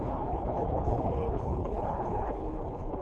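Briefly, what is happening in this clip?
Steady, loud wind rushing over the microphone of a pole-held camera in flight under a tandem paraglider; the airflow of the glide makes a dense low rumble.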